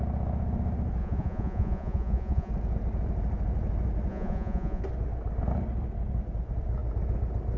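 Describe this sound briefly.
Harley-Davidson Road King Classic's V-twin engine running steadily under way, heard from on the bike.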